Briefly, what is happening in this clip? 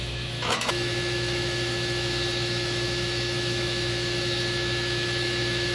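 Table saw running with a steady motor whine, its blade cutting quarter-inch plywood door panels to size.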